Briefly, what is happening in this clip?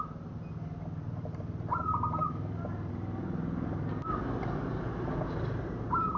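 Zebra dove (perkutut) cooing.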